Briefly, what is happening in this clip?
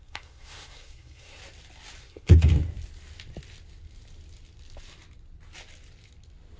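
Handling noise from a plastic tub holding a frozen block of ice.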